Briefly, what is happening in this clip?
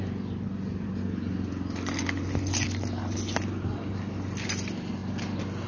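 Sharp clicks and light rattles of a jump-starter booster pack being handled.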